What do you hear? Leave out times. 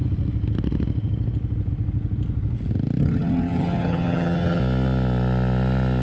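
Several motorcycle engines running and revving across a dirt training ground.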